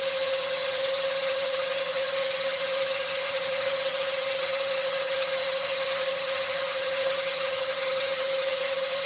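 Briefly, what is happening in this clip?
A small high-speed electric motor runs steadily with a whine and a loud hiss.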